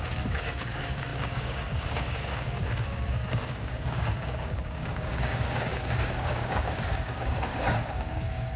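Portable drum concrete mixer running with a steady motor hum while its drum is tipped. The concrete mix slides and pours out with a gritty hiss.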